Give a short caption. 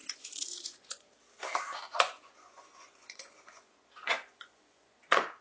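Frozen blocks of beef bone broth knocked out of a silicone tray and dropping into a stainless steel pot: several separate knocks and thuds.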